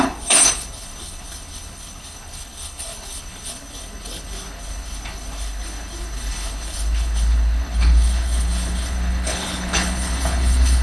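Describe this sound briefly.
Bicycle repair handling noise.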